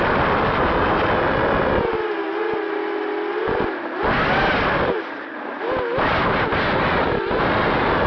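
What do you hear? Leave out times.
Racing quadcopter's four Sunnysky 2204 brushless motors and propellers whining, heard through the onboard camera, the pitch rising and falling with the throttle over a loud rush of wind noise.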